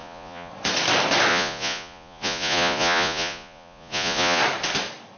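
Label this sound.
rifle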